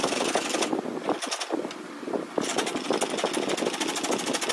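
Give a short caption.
Chisel cutting a dry-wood dowel spinning on a spring pole lathe.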